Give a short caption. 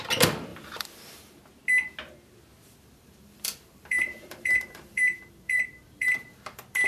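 Daewoo microwave oven being loaded and started: knocks and clatters as its door is opened and shut.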